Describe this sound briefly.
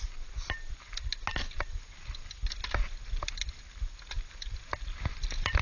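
Norco Shore 2 full-suspension mountain bike riding down a dirt forest trail, heard from a chest-mounted camera.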